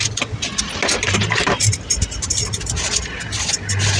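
Vegetable peeler scraping strips of skin off an eggplant, with soft scraping and a few sharp clicks about a second and one and a half seconds in.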